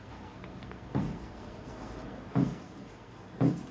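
Pen writing on an interactive display board, with a few dull knocks of the pen against the screen, three in all.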